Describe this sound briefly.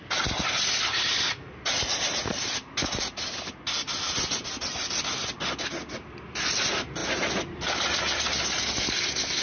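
Compressed-air blow gun hissing in long blasts, broken by many short pauses, as it blows dust out of a welding machine's power boards and heatsinks.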